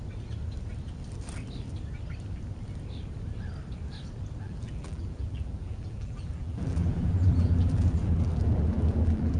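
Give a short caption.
Food and plastic bags being handled, with scattered clicks and a few faint bird chirps.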